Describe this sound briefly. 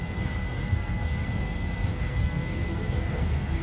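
Steady low rumble of idling engines, the pickup on the ramp and boats on the water.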